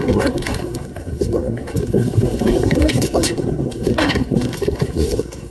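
Wind buffeting a phone's microphone, a rough rumble with a few short clicks mixed in.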